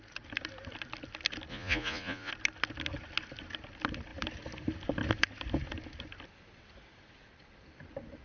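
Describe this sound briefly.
Choppy sea slapping and splashing against a Hobie Revolution 11 kayak's hull, with rain and spray hitting the camera as dense, irregular sharp knocks over a rushing background.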